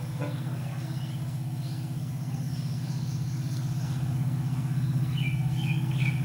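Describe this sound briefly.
EMD WDP-4 diesel locomotive approaching at speed, its engine a steady drone that grows louder throughout.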